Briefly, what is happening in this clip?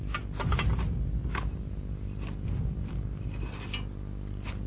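Short metallic clicks and rattles of rifles and kit being handled, with a steady low hum underneath.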